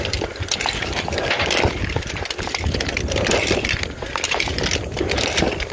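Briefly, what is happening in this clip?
Climbing gear, metal hooks and fittings, clinking and rattling against a steel tower in many irregular sharp clicks over a steady rough noise.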